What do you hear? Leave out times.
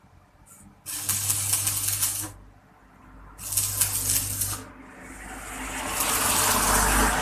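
Electric arc welding.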